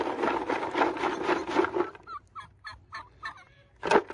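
Farm poultry calling: a fast rattling call for about two seconds, then a few short yelping notes, and louder sharp calls near the end.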